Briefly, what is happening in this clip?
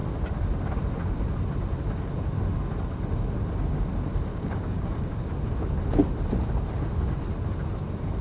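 Car cabin noise picked up by a dashboard camera while driving slowly: a steady low rumble of engine and tyres on a wet, gravelly street.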